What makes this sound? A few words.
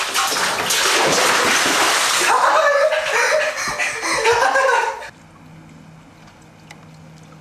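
running water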